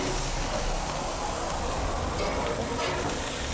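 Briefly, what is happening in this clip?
Burger patties sizzling steadily on a hot gas grill.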